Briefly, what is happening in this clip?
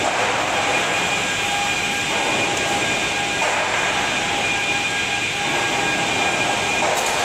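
Steady din of a sawmill's timber stacking and strapping line.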